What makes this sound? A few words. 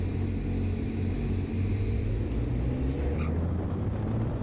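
car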